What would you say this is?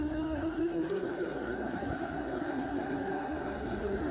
Sound effects > Vehicles
tram sunny 05
motor, sunny, tram